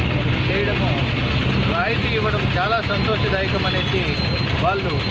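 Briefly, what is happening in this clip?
A man talking outdoors over loud street traffic noise with a steady low engine hum.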